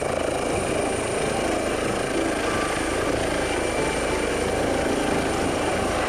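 Air ambulance helicopter lifting off and hovering: steady rotor noise under a constant high turbine whine.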